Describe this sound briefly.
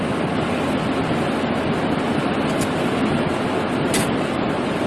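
Steady in-cab noise of a Chevy pickup truck driving on a wet, snowy highway: tyre and engine noise mixed with the windshield defroster fan. A few faint clicks come through.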